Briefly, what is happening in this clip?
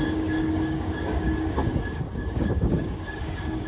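Colas Rail Freight Class 66 diesel locomotive running light past and away along the platform, its engine sound fading as it pulls away.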